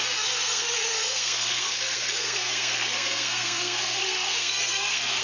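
Several 1/8-scale nitro truggies racing, their small two-stroke glow-fuel engines revving up and down with a high buzzing whine. A steady low hum runs underneath.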